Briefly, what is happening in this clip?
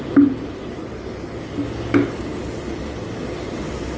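Wooden spatula knocking and scraping against a frying pan of minced chicken: a few short knocks.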